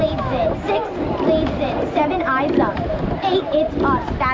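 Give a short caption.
Mostly speech: a coxswain's voice, calling stroke counts in short, rapid shouts during a rowing race start.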